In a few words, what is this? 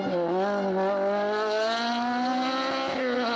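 rally car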